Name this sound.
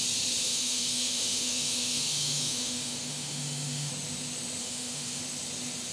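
compressed air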